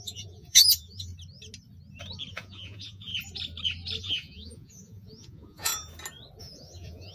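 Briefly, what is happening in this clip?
Sharp knocks on the rusty steel mount and actuator arm of a mesh satellite dish as it is being taken apart.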